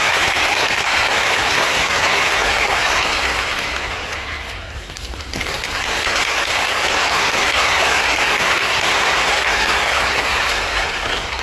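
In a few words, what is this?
crowd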